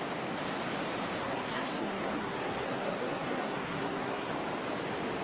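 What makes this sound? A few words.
rapids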